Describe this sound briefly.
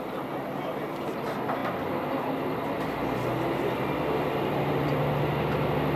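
Diesel railcar pulling away from a station, heard from inside the passenger car: the engine runs under load while a whine rises slowly and steadily in pitch as the train gains speed.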